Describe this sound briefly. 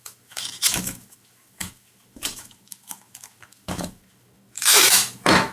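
Cardboard craft parts being handled and worked.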